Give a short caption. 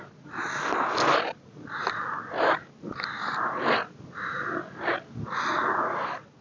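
Baking soda powder squeezed and crushed in bare hands.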